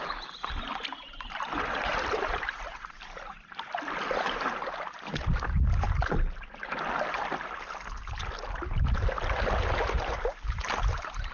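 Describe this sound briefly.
Paddle board paddle dipping and pulling through calm water in repeated strokes, with splashing and dripping, while gusts of wind now and then rumble on the microphone.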